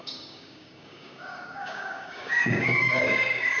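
A rooster crowing: one long call that begins about one and a half seconds in and climbs in steps to a held high note near the end.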